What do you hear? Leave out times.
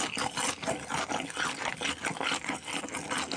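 Close-up eating sounds of fried noodles.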